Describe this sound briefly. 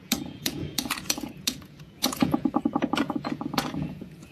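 A large block of white shale split along its layers with a knife blade driven into the seam.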